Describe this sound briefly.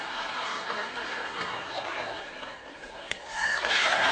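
Studio audience laughing.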